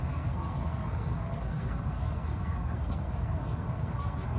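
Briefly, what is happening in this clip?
Hawaiian morning birdsong: many birds chirping and calling at once.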